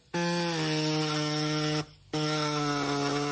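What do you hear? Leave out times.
Pneumatic reciprocating air saw, its blade blunt, cutting through an exhaust pipe. It runs at a steady buzzing pitch in three bursts with two brief pauses, the pitch dipping a little under load in the last burst.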